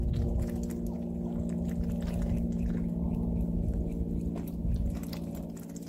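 White domestic ducks dabbling their bills in wet mud, a rapid run of small clicks and smacks, over a steady low hum.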